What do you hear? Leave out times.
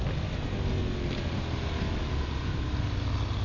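Motorcycle engine heard while riding, its pitch rising and falling repeatedly as the revs change, over a steady rush of wind.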